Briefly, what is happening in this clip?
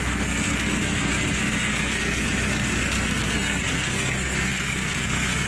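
Outrigger boat's inboard engine running steadily while the boat is under way, over a constant hiss.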